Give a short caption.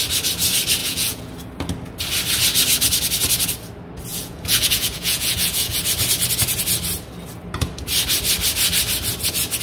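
A sanding sponge rubbed rapidly back and forth over the edges of thin wooden cutouts.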